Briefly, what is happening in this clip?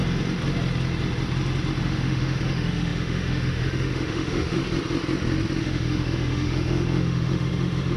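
2012 BMW S1000RR's inline-four engine heard from on the bike with wind rush, its note falling steadily as the bike slows.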